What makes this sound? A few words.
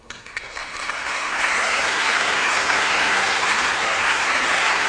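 audience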